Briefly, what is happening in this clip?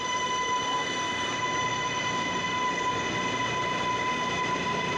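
New York City subway train's traction motors whining as it pulls away.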